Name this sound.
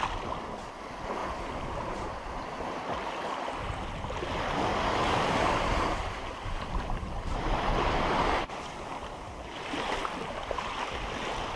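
ocean waves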